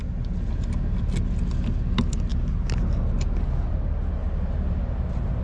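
A motor vehicle's engine idling steadily with a low hum, with a few light clicks scattered through.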